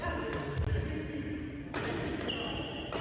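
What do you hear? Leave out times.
Badminton rally in a sports hall with a sprung wooden floor: players' feet thud on the floor, court shoes squeak, and rackets strike the shuttlecock. The hall echoes.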